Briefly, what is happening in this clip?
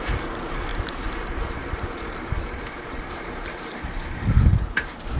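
A bicycle riding along, recorded by a bike-mounted camera: steady tyre and road noise with scattered light ticks and rattles.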